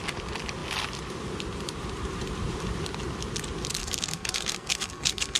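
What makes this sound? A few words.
spork in pot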